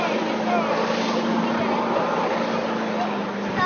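Mud-bog vehicle's engine running hard and steady as it drives through the mud pit, heard at a distance, with people's voices over it.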